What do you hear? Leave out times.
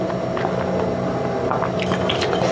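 Metal spoon clinking and scraping against a small glass bowl of kheer, many short sharp clicks at an uneven pace, mixed with wet mouth sounds of eating the milky rice pudding close to the microphone.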